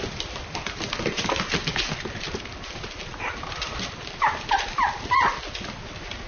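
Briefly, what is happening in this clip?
Small puppies whimpering.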